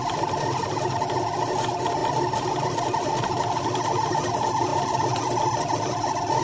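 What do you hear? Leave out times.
CNC pen-drawing machine's stepper motors whirring steadily while the pen traces a continuous-line drawing, a constant hum with a few steady tones that does not stop or change.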